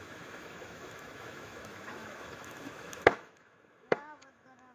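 Knife chopping meat on a wooden board: a steady rushing hiss, then three sharp chops in the last two seconds, the first the loudest.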